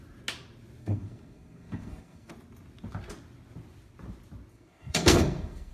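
Footsteps walking through a house, a soft knock every half second or so, then an interior door being opened about five seconds in, the loudest sound.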